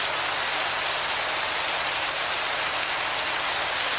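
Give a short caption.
Heavy rain falling steadily, an even hiss with no single drops or pauses standing out.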